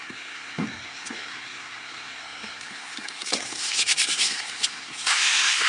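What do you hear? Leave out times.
Chicken thighs frying in a pan.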